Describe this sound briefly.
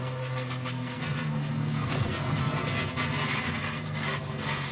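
Onboard sound of a NASCAR Busch Series stock car's V8 running loud and steady under heavy rushing noise as the car runs into a crash.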